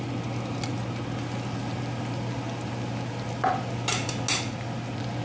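Diced red onion sizzling steadily in melted butter in a cast-iron skillet. About three and a half seconds in, a wooden spatula knocks against the pan three times in quick succession.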